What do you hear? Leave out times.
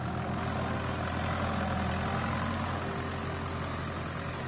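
Stocka forklift engine running as the truck drives and turns, with a higher whine rising and falling over the engine hum.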